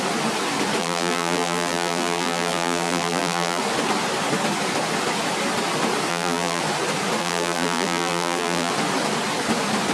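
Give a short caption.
Waterfall: a steady, unbroken rush of falling water with little deep rumble.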